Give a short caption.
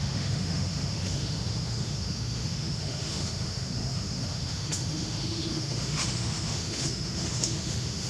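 Steady outdoor background noise: a low even rumble under a constant high hiss.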